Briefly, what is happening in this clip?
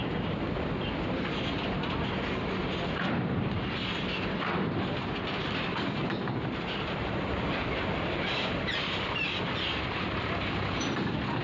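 Tour bus driving slowly past close by, its engine running steadily, with several loud knocks and clanks spread through, about five in all. These are typical of wheels going over the joints of a steel ferry loading ramp.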